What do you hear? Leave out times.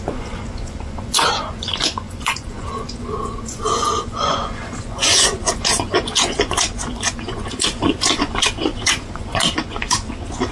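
Close-up eating sounds of a man chewing soft yam fufu and egusi soup, with irregular wet smacks and clicks from the mouth.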